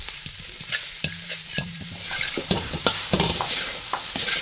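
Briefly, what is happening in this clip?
Rice frying in a steel wok with a steady sizzle, while a metal spatula stirs and scrapes through it, clinking against the pan many times.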